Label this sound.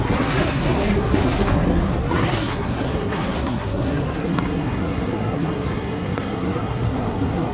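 wind and surf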